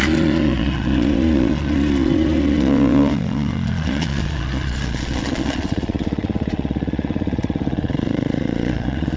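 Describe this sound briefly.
KTM four-stroke motorcycle engine running under way, loud and continuous, its revs rising and falling.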